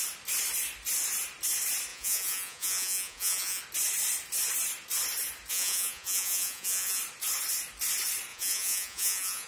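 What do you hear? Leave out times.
A pick-and-pick 4×4 drop-box shuttle power loom running.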